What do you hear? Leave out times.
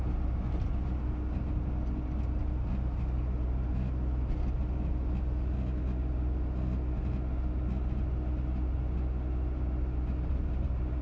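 Vehicle engine and tyre noise heard from inside the cabin while cruising steadily on a highway: a loud, steady low drone with an engine hum.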